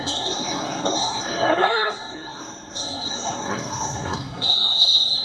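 Basketball game noise echoing in a gym: a ball bouncing on the hardwood floor, players' and spectators' voices, and a shout about one and a half seconds in. A loud, high-pitched squeal sounds for about a second near the end.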